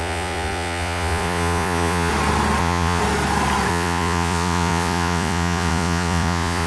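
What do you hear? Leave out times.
Heavy diesel trucks, a loaded tipper and a DAF tractor unit hauling dump trailers, rolling slowly past on a dirt road with their engines running in a steady low drone.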